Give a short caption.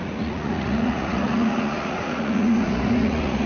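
Road traffic.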